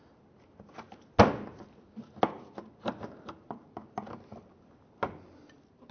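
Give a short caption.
Plastic pushpin clips and fasteners on the underside of a car bumper being worked with a metal trim tool.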